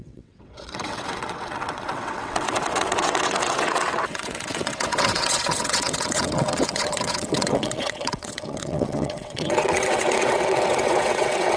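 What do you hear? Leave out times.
Small coloured balls rolling and rattling down a plastic rain-gutter marble run and through its pipes.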